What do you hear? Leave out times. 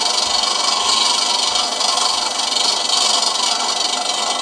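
Texture analyser running as its probe is driven down onto a 3D-printed food cube to crush it in a compression test: a steady mechanical whir with a faint rattle.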